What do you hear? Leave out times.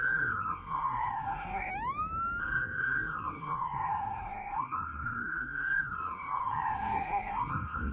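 Siren wailing in a repeating cycle: a quick rise in pitch.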